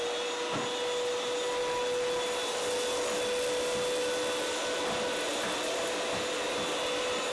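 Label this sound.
vacuum cleaner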